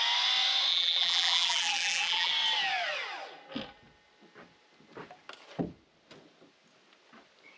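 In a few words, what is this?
miter saw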